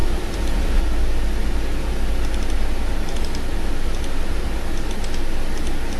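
Scattered light clicks of a computer mouse and keyboard in small clusters, over a steady low rumble.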